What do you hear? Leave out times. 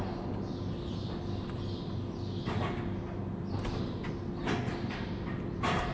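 Hoof knife paring horn from a cow's claw: scattered short scraping cuts and knocks.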